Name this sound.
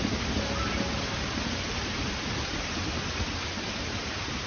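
rain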